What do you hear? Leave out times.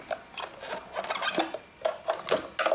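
A 12-volt sealed lead-acid battery being worked loose and pulled out of an electric scooter's battery compartment: plastic casing scraping and rubbing against the tray, with scattered clicks and knocks.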